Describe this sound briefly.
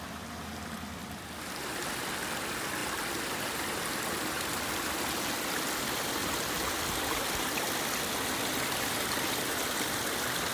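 Spring water running out of a small dammed pool and splashing down over mossy rocks in a small cascade.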